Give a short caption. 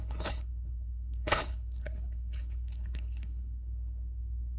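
Small sharp clicks and taps of metal tweezers handling a sheet of warranty stickers.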